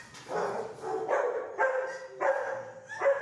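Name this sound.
dog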